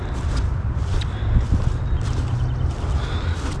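Soft footsteps on wet grass, a step every half second or so, over a steady low wind rumble on the microphone.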